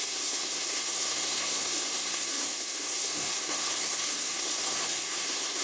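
Diced onions and orange bell pepper sautéing in hot avocado oil in a stainless steel skillet, a steady sizzle.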